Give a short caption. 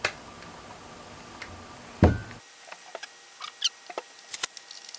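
Table knife cutting a sandwich on a granite countertop.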